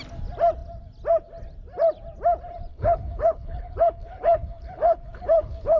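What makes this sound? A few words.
dog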